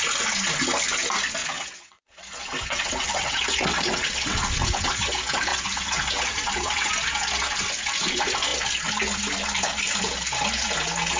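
Steady hiss of running water, like a tap left running. It cuts out completely for a moment about one and a half seconds in, then carries on unchanged.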